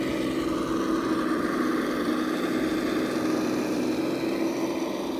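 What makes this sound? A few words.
RC car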